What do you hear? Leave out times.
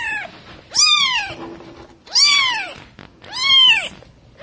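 Week-old Ragdoll kittens mewing.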